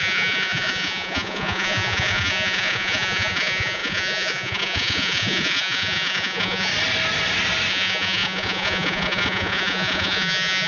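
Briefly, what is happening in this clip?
MST FMX 2.0 LCG 1/10 RC drift car running on the track: its Team Powers brushless motor whines and its tyres scrub on the smooth surface in repeated surges as it slides through the corners.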